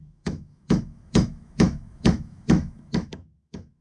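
Mallet blows driving a wooden wedge down into the top of a new axe handle, spreading the wood to lock the axe head on. About nine sharp strikes at roughly two a second, with a short pause near the end.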